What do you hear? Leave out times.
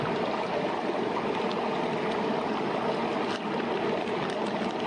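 Steady rush of a waterfall's falling water.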